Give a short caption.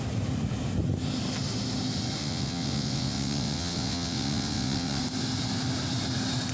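LiuGong 4160D motor grader's 160 hp Ashok Leyland diesel engine running steadily under load as the grader blades soil, growing slightly louder as the machine comes close.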